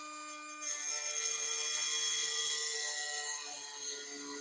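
Makita XCM01 18-volt cordless 3-inch cut-off tool running at full speed with a multi-material blade. About a second in, the blade bites into a rock and a loud gritty grinding hiss takes over, over the motor's steady whine, as it cuts through stone.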